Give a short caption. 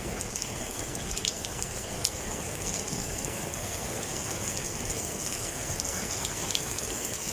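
Light rain falling on wet stone paving: a faint steady hiss with scattered ticks of single drops.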